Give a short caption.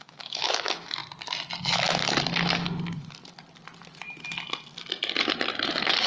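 Foil-lined Cookania WayFar wafer wrapper crinkling and tearing as it is peeled open by hand, in two long stretches of crackly rustling.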